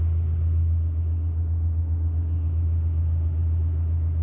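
Loud, steady low hum of ship engine-room machinery running, with no change in pitch or level.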